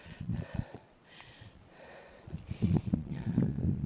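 Heavy, rapid breathing of an exhausted hiker climbing steep stone steps at high altitude, a breath every half second or so. Wind buffets the microphone underneath, louder from about halfway through.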